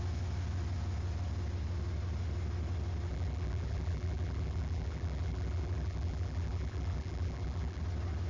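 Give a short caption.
Metro-North P32AC-DM diesel locomotive's GE V12 prime mover idling while standing, a steady low drone throughout.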